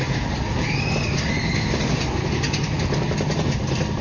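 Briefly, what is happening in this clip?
Space Mountain's coaster train running along its track.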